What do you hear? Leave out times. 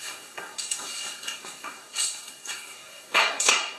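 Ratchet wrench clicking and metal tool clinking as the bolts on a snowblower's auger housing are snugged up.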